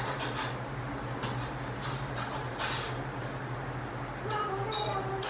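Aluminium foil wrapper of a hamburger rustling and crinkling in short bursts as the burger is handled, over a steady low hum of the room.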